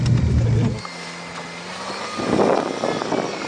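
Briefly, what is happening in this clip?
Car engine and road rumble heard inside the cabin on a rough dirt track.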